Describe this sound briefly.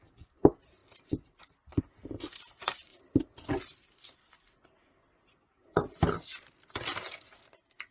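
Sheet of paper rustling and crinkling as it is handled, glued along its edge and pressed into a tube, with irregular small taps and knocks on the tabletop.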